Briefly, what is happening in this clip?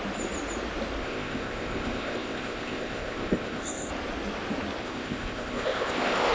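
River water flowing steadily over a shallow, rocky bed.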